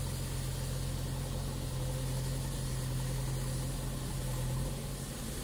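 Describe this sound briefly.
JCB 3DX backhoe loader's diesel engine running steadily while the backhoe arm works, its note swelling a little now and then.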